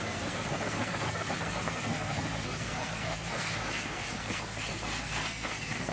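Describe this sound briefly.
High-pressure hot-water jet hissing steadily as it sprays the minibus's bodywork, over a steady low machine hum.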